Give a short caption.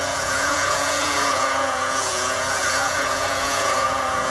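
Quad bike engine held at high revs.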